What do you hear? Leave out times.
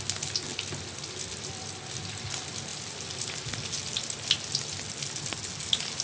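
Vegetable lumpia (spring rolls) deep-frying in hot oil in a wok: a steady sizzle with scattered pops and crackles.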